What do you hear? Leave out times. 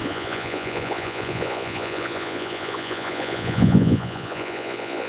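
Steady running water at a bird pool, a continuous stream-like trickle, with a few brief soft low sounds over it.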